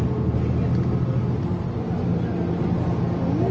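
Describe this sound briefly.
Inside a 2017 New Flyer XD40 diesel transit bus under way.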